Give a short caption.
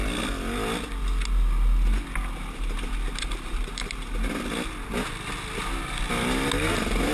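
KTM 300 XC-W two-stroke dirt bike engine revving up and falling back over and over as the throttle is worked on a woods trail, with a few sharp knocks.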